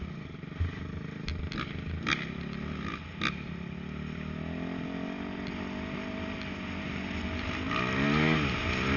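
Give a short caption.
Yamaha YZ250F dirt bike's single-cylinder four-stroke engine running at low revs.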